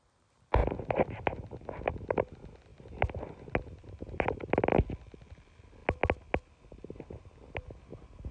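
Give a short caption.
Handling noise from a phone or camera being picked up and carried.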